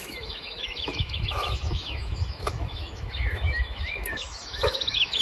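Small songbirds chirping in quick runs of high notes, with a low rumbling noise underneath and a few sharp clicks.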